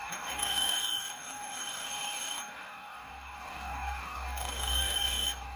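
Tool and cutter grinder, driven by a treadmill DC motor, grinding an end mill. A high-pitched ringing whine comes twice as the cutter meets the wheel: for about two seconds near the start and again, more briefly, about four and a half seconds in. Under it the motor and wheel run with a steady low hum.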